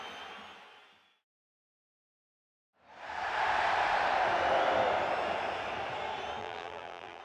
Soundscapes > Other
CRWDReac-SOCCER Millerntor Stadium Crowd Reaction Excited 01 PHILIPP FEIT FCSP 29.546 Sound Of Sankt Pauli
Authentic live recording from FC St. Pauli’s Millerntor Stadium, capturing the collective excitement of 29,546 passionate fans. The crowd roars with energy as the atmosphere swells — voices rise, anticipation builds, and a wave of cheers and shouts fills the stands.